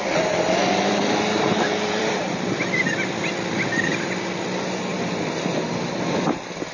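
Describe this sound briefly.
Diesel tractor engines working hard in deep mud, revving up and down.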